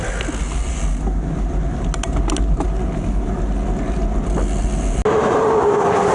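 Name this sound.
wind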